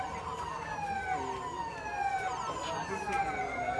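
Emergency vehicle siren wailing: a pitched tone that falls slowly in pitch, over and over about once a second, and begins to rise again near the end.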